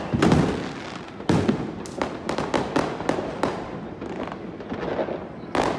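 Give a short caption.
Fireworks going off overhead.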